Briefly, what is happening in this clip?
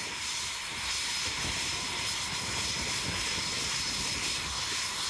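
Eurofighter Typhoon's twin turbofan engines running at taxi power: a steady jet whine over a continuous rush of noise.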